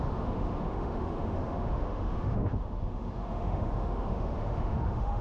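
Wind buffeting the microphone: a steady, low, rumbling noise that rises and falls. There is a brief thump about two and a half seconds in.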